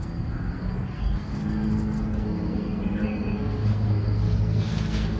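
Outdoor ambience by open water: a low, steady hum that sets in about a second in, with a few faint bird chirps over it.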